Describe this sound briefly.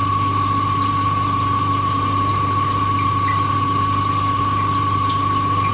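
Aquarium running: a steady hum with a high, constant tone, over faint scattered drips and trickling of water.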